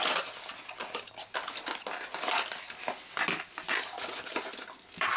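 Small cardboard accessories box being opened by hand: irregular rustling, scraping and light taps of thin card as the lid comes off and the inner tray is slid out.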